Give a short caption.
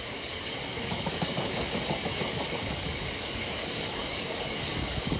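Loaded aggregate wagons of a freight train rolling past at speed: a steady rumble with wheels clattering over the rails and a few sharp thumps.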